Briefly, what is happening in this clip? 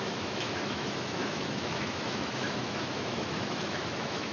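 Steady rain falling, an even hiss with scattered sharp drip ticks.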